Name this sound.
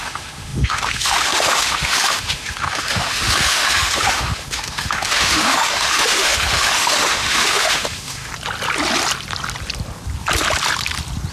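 water splashing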